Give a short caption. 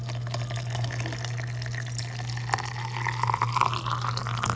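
Three short rattles as spoonfuls of loose tea leaves drop into a stainless steel infuser.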